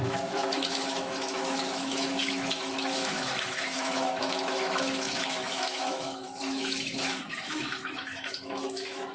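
Kitchen tap turned on and water running in a stream over a bunch of lemongrass leaves into a stainless-steel sink, with a steady ringing hum of a few pitches under the splashing. The flow fades and stops near the end as the tap is shut.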